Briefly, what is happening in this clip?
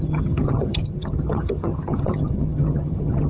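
Low wind rumble on the microphone, with scattered light taps and splashes of choppy water against the side of a small boat.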